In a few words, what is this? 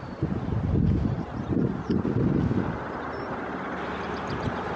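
wind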